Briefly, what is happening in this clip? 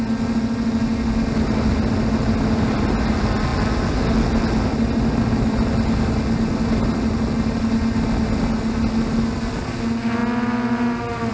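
F450 quadcopter's brushless motors and propellers humming steadily, heard from the camera on its frame, the pitch shifting several times as the throttle changes. Wind rumbles on the microphone underneath.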